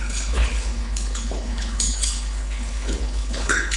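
Forks and knives clinking and scraping on dinner plates, in scattered irregular clicks.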